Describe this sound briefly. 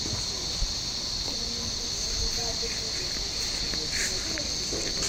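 A steady, high-pitched chorus of crickets chirring.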